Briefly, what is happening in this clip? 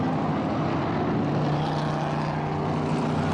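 Several race car engines running hard around an oval track, their overlapping notes rising and falling as the cars lap.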